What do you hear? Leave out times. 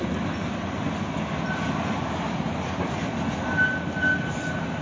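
CSX mixed freight train rolling past at trackside: tank cars, covered hoppers and autoracks, with a steady rumble of steel wheels on rail.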